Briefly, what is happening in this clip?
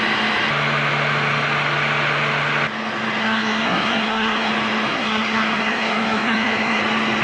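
Handheld heat gun running steadily while it heats a plastic car taillight: a constant rush of blown air over a low motor hum. The tone shifts slightly a few times.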